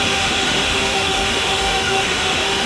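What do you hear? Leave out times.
Steam locomotive LNER A4 Pacific 'Sir Nigel Gresley' standing with steam up, giving a loud, steady hiss of escaping steam with a few held tones in it.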